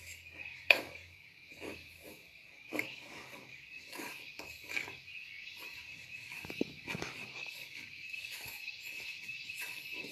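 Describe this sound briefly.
Metal spoon stirring and beating thick flour batter in a stainless steel bowl, with irregular clicks and scrapes of the spoon against the bowl.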